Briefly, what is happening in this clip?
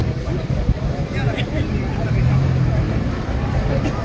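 Crowd hubbub: many people talking indistinctly.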